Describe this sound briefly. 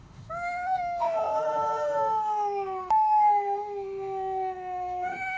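Two domestic cats yowling at each other in a territorial standoff. Long drawn-out moaning calls follow one after another, one voice lower and one higher, sometimes overlapping, and several calls sag in pitch as they end.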